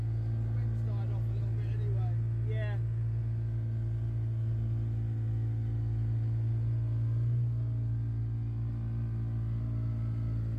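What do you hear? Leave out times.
Mariner two-stroke outboard motor running steadily at speed, with the rush of water and wind from the boat.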